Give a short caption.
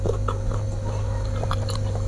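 Close-miked chewing of a mouthful of rice and fried fish, with many short wet clicks and smacks of the mouth, over a steady low hum.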